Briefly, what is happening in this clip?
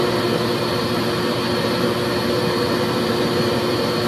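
Aeon Mira 9 CO2 laser engraver running while it engraves: a steady machine hum and whir with a constant drone of a few fixed tones, unchanging throughout.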